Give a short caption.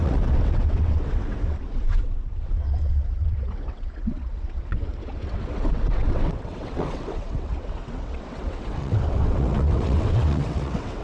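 Wind gusting against the microphone over the steady wash of sea waves at the shore, with a few light knocks.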